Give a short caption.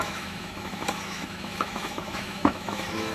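White plastic hand-crank vegetable spiralizer shaving a carrot into spiral strands: irregular crisp crunches and clicks as the blade cuts into the carrot.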